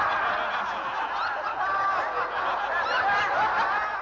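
A theatre audience laughing, many voices at once in a steady mass of laughter.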